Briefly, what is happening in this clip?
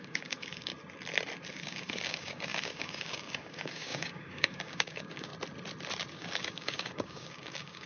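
Padded plastic FedEx Pak mailer crinkling and crackling as hands handle it and tear it open.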